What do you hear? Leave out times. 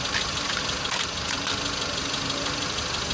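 Kia car's engine idling steadily, with a few sharp plastic cracks and clacks: the first pair as the tyre presses down on stacked DVD cases.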